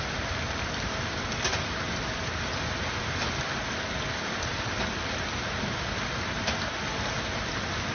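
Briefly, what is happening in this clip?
Heavy rain falling steadily, with scattered sharp ticks of drops striking nearby surfaces.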